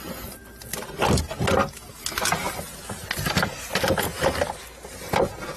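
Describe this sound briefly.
Irregular clunks, scrapes and rustling of hoses and plastic drain pipes being handled under a kitchen sink, with a few sharper knocks.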